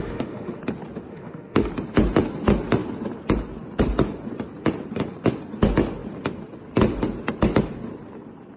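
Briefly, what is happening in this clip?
Aerial fireworks display: shells bursting overhead in quick succession as a dense string of bangs.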